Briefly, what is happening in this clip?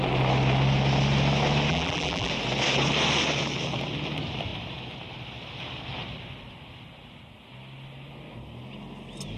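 A car driving by on a country road.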